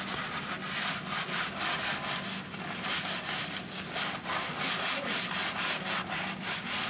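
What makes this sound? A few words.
scrubbing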